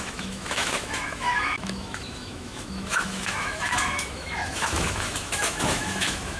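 Large banana leaves rustling and shaking as the plant is worked with a long bamboo pole. Several sharp knocks and snaps come through the rustle, the loudest about three seconds in and again about five and a half seconds in.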